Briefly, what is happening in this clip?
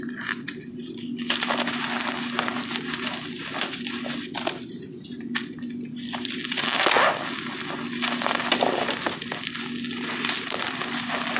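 A powder-dusted BSN block crunching and crumbling as hands squeeze and break it in a pile of baby powder and cornstarch. The sound comes in rough bursts of crunching, with a few sharp cracks, over a faint steady hum.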